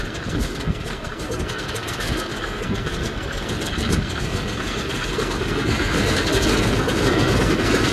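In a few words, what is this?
floatplane engine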